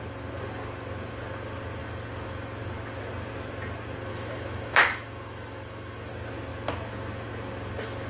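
Shredded cabbage being moved by hand from a small glass bowl into a large glass salad bowl over a steady low hum, with one sharp knock of glass about four and a half seconds in and a lighter click about two seconds later.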